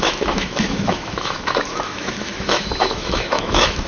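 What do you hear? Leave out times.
Close-up eating sounds: irregular crisp crunches and chewing as two people bite into fried chicken, fried tempeh and tofu, and raw vegetables such as long beans.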